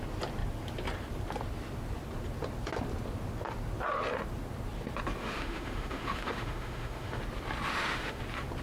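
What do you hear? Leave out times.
Hands handling a wig and its cap on a mannequin head: irregular rustling and scraping of hair and fabric with small clicks, in uneven bursts.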